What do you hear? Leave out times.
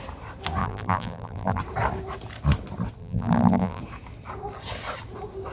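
A Hungarian Vizsla and a yellow Labrador Retriever growling in play as they wrestle and tug over a ball.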